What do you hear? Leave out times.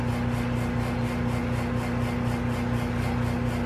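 Vacuum investing machine's pump running with a steady hum, drawing a vacuum on plaster investment under a bell jar to degas it until the mix comes to a rolling bubble.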